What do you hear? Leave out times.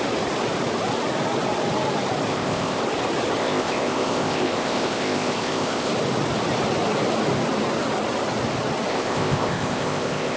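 Heavy tropical rain pouring down steadily, a dense even hiss.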